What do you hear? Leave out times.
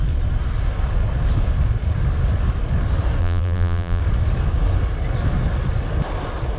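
Wind rumbling over the microphone of a moving bike, a steady low rush throughout.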